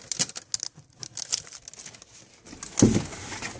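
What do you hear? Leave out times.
Plastic shrink-wrap on a boxed toy crinkling as it is handled, in a run of short crackles.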